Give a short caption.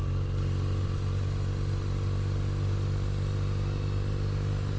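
2019 BMW R nineT Pure's air/oil-cooled 1170 cc boxer twin running at a steady pitch.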